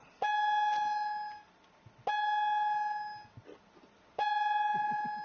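Concorde's flight-deck audio warning system sounding a repeating warning tone, about one every two seconds. Each is a steady high tone that starts abruptly and fades out after a little over a second: three full tones, plus the fading end of one at the start.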